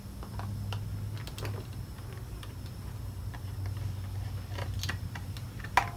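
Scattered light clicks and scrapes of a screwdriver working the screw of the plastic battery cover on a Squeakee balloon dinosaur toy, with one sharper click about five and a half seconds in.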